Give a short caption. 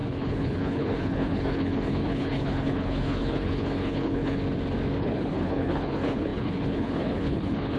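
Motorboat engine running at a steady speed, a constant hum with one strong unchanging tone, over the rush of water past the hull.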